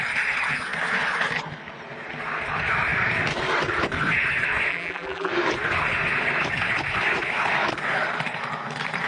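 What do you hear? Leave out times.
Toy car's plastic wheels rolling and rattling at speed along an orange plastic track, a steady rumbling rattle.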